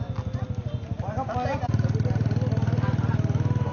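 A small engine running with a low, rapid pulse, getting louder about two seconds in, under people's voices.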